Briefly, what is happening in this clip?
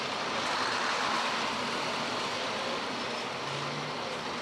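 Scania heavy truck's diesel engine running as the truck drives slowly across a yard.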